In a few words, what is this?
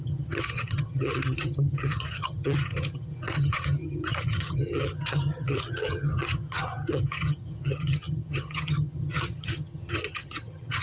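chewing clay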